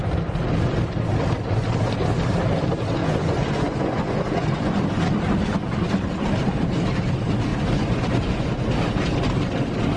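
Automatic car wash heard from inside the car's cabin: water spray and cloth brushes beating on the windshield and body, a loud steady wash of noise over a deep rumble.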